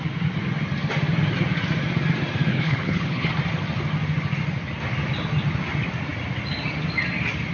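A machine running steadily, a low, even rumble.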